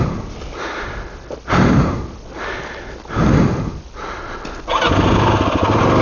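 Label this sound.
motorcycle engine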